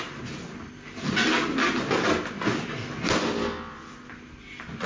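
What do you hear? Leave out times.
Latex balloons being squashed and burst by sitting on them.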